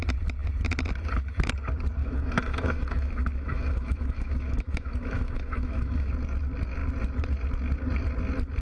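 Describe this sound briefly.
Mountain bike riding with the camera's microphone by the rear wheel, giving a steady low rumble of tyre and air.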